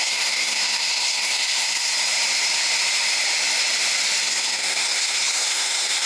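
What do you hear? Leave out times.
Eurofighter Typhoon's EJ200 jet engines running at taxi power: a loud, steady high whine over a rushing hiss.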